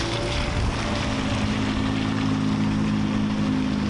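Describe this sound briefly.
A Nissan GT-R's twin-turbo V6 running at low, steady revs as the car rolls slowly away, with the hiss of tyres on wet pavement.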